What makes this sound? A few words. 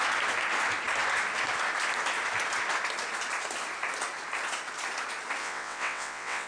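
applause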